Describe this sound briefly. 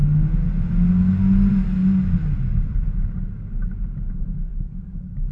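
Kia Sportage engine and tyres heard from a bonnet-mounted camera while driving on a dirt track: a steady low rumble.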